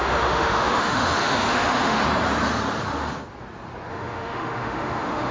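A car driving past close by, its tyre and engine noise cutting off suddenly about three and a half seconds in, followed by quieter street traffic noise.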